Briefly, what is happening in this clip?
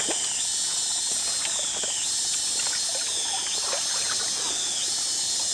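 Outdoor ambience by a small forest stream: a steady high hiss with water trickling.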